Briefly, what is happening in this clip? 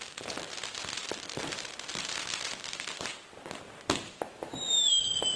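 Ground fountain firework fizzing and crackling steadily as it sprays sparks.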